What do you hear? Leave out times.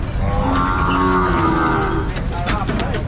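Cattle mooing.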